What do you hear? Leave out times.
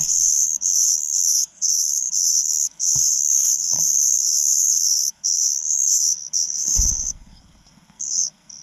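Nestlings begging for food at the nest while a parent feeds them.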